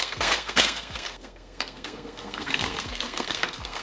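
Crumpled white packing paper crinkling and rustling as it is pulled out of a cardboard box, in a series of uneven crackles, the loudest just under a second in.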